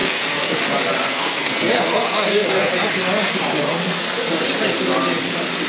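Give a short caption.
Crowd chatter: many people talking at once in a busy hall.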